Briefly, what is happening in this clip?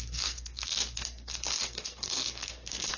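Foil Pokémon booster pack wrapper crinkling and crackling in the hands as it is peeled open, in a quick, irregular string of crackles.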